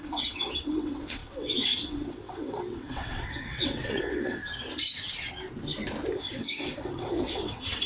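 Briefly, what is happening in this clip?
Domestic pigeons cooing over and over in a loft, mixed with high chirps and short bursts of sound.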